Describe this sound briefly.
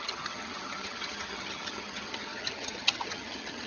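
HO-scale electric model trains running on the track: a steady whirr of small motors and rolling wheels.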